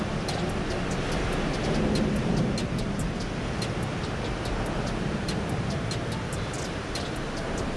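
Road traffic on the bridge overhead: a steady low rumble that swells briefly about two and a half seconds in as a vehicle passes, with faint regular high ticking over it.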